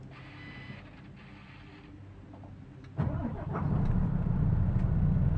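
MAN truck's diesel engine started with the key: after a quieter stretch it cranks and catches about three seconds in, then runs at a steady, loud idle.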